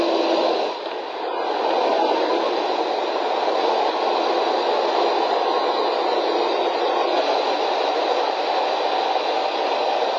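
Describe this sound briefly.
T-72 tank's V12 diesel running under load as it churns through deep snow, a steady mechanical din with no low bass, as if from a thin old soundtrack.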